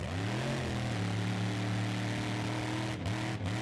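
Lifted mud truck's engine revving up over about a second, then held at high revs during a tyre-smoking burnout. The revs dip briefly twice near the end.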